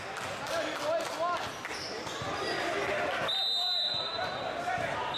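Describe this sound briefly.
Players' and spectators' voices in a large gymnasium during an indoor volleyball match, with the thuds of the ball being struck and bouncing on the hardwood court and a few short high-pitched squeaks.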